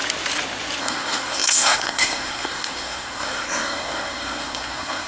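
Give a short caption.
Hands rubbing and pressing seasoning into raw chicken on a wooden chopping block: soft wet slaps with sharp taps.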